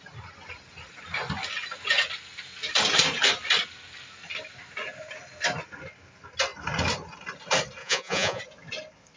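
Loose quarry stone crunching and clattering in irregular bursts of sharp knocks.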